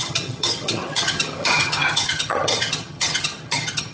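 Metal slotted ladle clinking and knocking against a steel pot and a terracotta serving bowl as foul is ladled out: a quick, irregular run of sharp clinks, about three or four a second.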